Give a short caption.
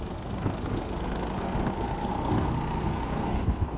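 Racing kart's motor running hard during a race.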